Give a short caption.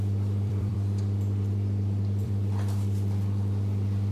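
A steady low hum runs throughout, with a few faint clicks as the hook-and-eye fasteners of a mesh waist trainer are done up.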